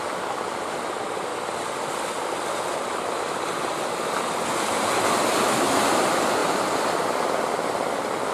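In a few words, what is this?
ocean waves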